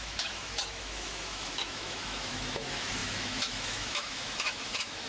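Steel press plate being pushed and scraped over a hot flat-top griddle, making sharp metallic scrapes and clicks at irregular intervals over a steady frying sizzle. A low rumble runs underneath and fades out about two-thirds of the way through.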